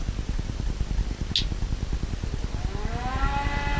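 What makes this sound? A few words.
machine whine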